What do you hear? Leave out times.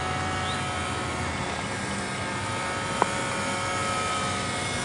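Small brushless electric motor and propeller of a micro RC plane (a HobbyZone Champ running on a one-cell LiPo) buzzing steadily in flight at about half throttle, its pitch drifting slightly.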